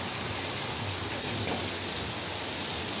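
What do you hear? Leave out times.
Heavy rain falling steadily, an even unbroken hiss with a few faint clicks.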